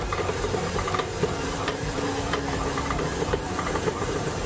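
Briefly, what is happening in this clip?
Bowl-lift stand mixer running steadily at medium speed, kneading sweet bread dough: a constant motor hum with light, irregular ticking.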